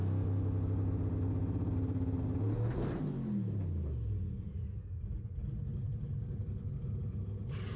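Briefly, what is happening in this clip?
Twin-turbo big-block Chevy V8 in a C10 truck idling with a lumpy beat.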